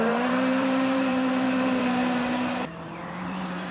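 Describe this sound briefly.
Toyota Celica's four-cylinder engine being driven hard, revving up and falling away over and over as it accelerates out of and brakes into corners. The sound breaks off abruptly a few times as the shot changes.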